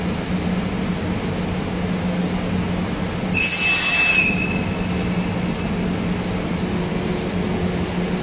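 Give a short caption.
EF64 electric locomotive standing at a platform with a steady low hum from its running equipment.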